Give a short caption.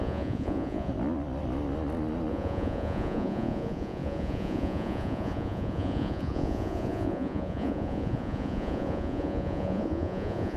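Several MX2 motocross bikes racing, their engines revving up and down in pitch as they accelerate and shift, many overlapping at once.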